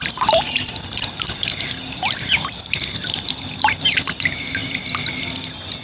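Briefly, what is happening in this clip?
Water trickling and dripping: a dense, irregular patter of small drips and splashes.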